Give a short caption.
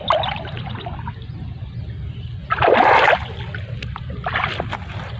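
Water splashing and dribbling off a shrimp net as it is hauled through shallow, muddy river water, in uneven bursts with quiet gaps between.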